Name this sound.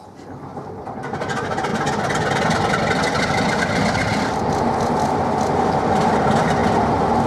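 diesel locomotive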